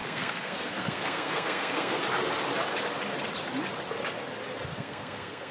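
Steady rush and splash of water falling into the tanks of a recirculating fish-farm filtration system, swelling about two seconds in and easing slightly near the end.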